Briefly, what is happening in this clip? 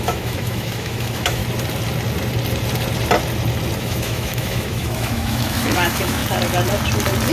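Vegetables sizzling as they fry in a pan on a gas stove, with a utensil stirring them and now and then clicking against the pan. A steady low hum runs underneath.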